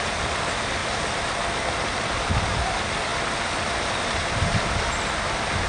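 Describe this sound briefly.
Steady outdoor rushing noise.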